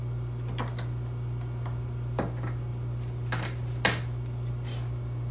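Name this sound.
milling vise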